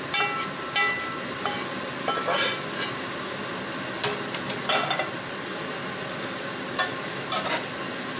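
Metal slotted spatula scraping and clinking against a frying pan and a large pasta pot as garlic and oil are scraped onto spaghetti and the pasta is tossed: about eight sharp clinks and knocks, some briefly ringing, over a steady sizzle of oil.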